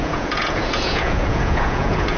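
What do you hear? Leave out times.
Irregular light metallic clicks and taps from a man climbing down an aluminium ladder propped against a steel shipping container.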